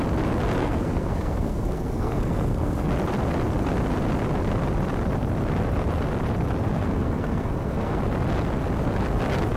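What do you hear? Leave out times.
Loud, steady wind buffeting the microphone of a moving vehicle, mixed with its low road and engine rumble.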